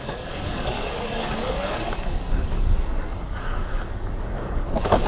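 Razor SX500 electric dirt bike setting off, its stock motor, run on a 48 V lithium battery, giving a faint whine that rises in pitch about one and a half seconds in, over a steady rumble of wind and tyres.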